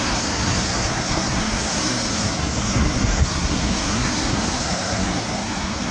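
Rough Atlantic surf washing and churning against a rocky shore: a steady rush of water, with wind buffeting the microphone in uneven low rumbles.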